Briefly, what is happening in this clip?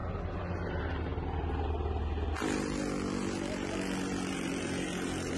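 Motor vehicle engine running loud and close.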